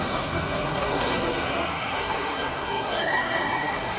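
Steady city ambience: an even low rumble of distant traffic. A few thin steady high tones come in about halfway through and shift to other pitches near the end.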